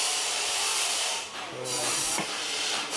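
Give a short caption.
Compressed air hissing in bursts from a pneumatic tool during exhaust-silencer assembly, with a couple of sharp metallic snaps.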